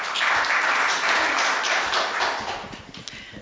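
Audience applauding, the clapping dying away over the last second or so.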